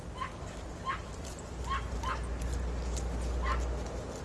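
A dog yipping about five times at uneven intervals, short sharp barks. A low rumble swells in the middle.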